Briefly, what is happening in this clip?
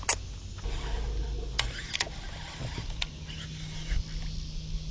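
Scattered sharp clicks and taps from handling a baitcasting rod and reel while retrieving a frog lure, over a low rumble.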